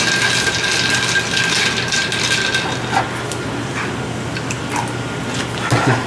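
Liquid poured from a can into a stainless-steel cocktail shaker, with light clinks of cans, bottles and metal. A sharper knock about six seconds in.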